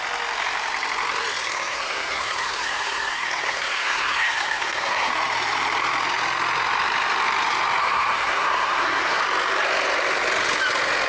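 MTZ-80 tractor's diesel engine running as the tractor drives by with its mounted plow, getting steadily louder as it comes closer.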